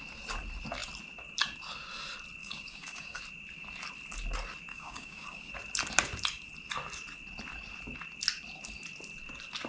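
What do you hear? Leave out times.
Close-miked eating by hand: fingers mixing rice and curry and pulling chicken drumstick meat apart on a banana leaf, with chewing and scattered sharp clicks and crunches. A faint steady high-pitched tone sits underneath.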